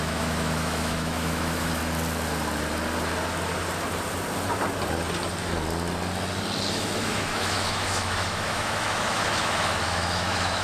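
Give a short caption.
John Deere 9520 four-wheel-drive tractor's diesel engine running.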